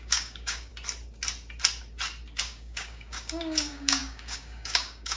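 Wooden pepper mill twisted by hand, grinding peppercorns: a steady run of dry clicks, about four a second.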